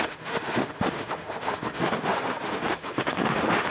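Green felt-tip marker scratching back and forth on paper in quick, irregular strokes, colouring in a drawing.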